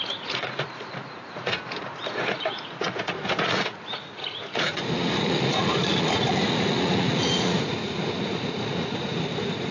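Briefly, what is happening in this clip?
Clicks and knocks of camp cookware being handled.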